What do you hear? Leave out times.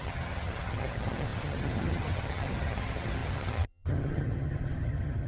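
Steady low rumble of a moving vehicle. For a long middle stretch it gives way to rougher, louder wind-like noise, cut in between brief dropouts.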